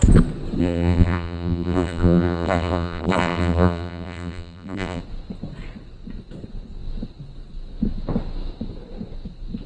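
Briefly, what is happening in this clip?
Footsteps and scuffing in an echoing concrete tunnel, with a few sharp knocks.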